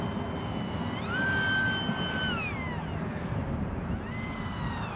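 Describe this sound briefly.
Small electric RC plane's motor and propeller whining overhead, its pitch jumping up and sliding back down several times as the throttle is raised and cut.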